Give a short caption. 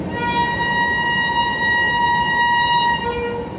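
Indian Railways locomotive horn.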